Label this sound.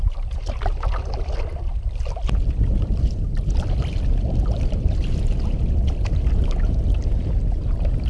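canoe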